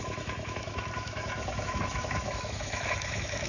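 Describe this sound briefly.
Engine-driven sugarcane crusher running, its engine keeping a steady, rapid, even beat while cane stalks are crushed between the grooved iron rollers.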